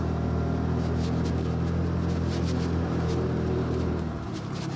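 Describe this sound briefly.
Honda Dio 110 cc scooter's single-cylinder four-stroke engine running under way.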